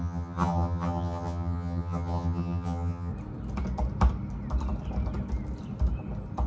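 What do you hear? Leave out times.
Typing on a Mac laptop keyboard: irregular runs of soft key clicks with short pauses between them. Faint bird chirps sound in the background.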